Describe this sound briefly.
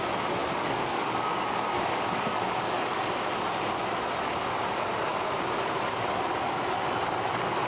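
Automated bottle packaging line running: conveyors carrying plastic bottles past capping and induction cap-sealing machines, giving a steady, unbroken mechanical noise.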